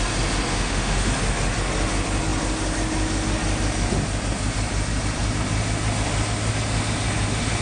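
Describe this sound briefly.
Dodge Power Wagon 360 V8 engine running on the last gasoline left in the carburetor after its fuel supply has been shut off, on the way to running out.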